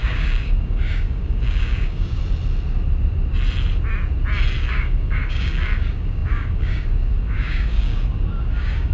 in the Park, Sony PCM D50 + Soundman OKM II